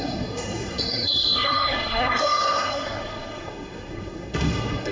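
Indoor basketball game on a hardwood court with a ball bouncing. About one and a half seconds in, a steady high tone is held for about a second and a half as play is halted.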